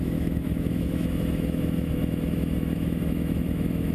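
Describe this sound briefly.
Snowmobile engine idling steadily while the sled stands still, with no revving.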